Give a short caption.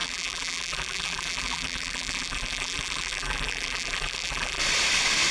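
Rushing water of a waterfall pouring down a rock chute into a pool, a steady even hiss.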